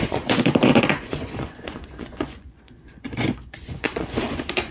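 Parcel packaging being handled and pulled open by hand: irregular rustling, crackling and tearing, loudest about half a second to a second in.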